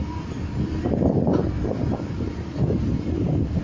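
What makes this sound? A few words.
bus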